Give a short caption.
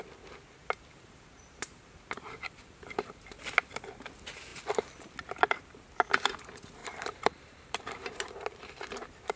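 Whole crabs being stirred as they boil in a wok, a wooden spatula and hands knocking the hard shells against each other and the pan.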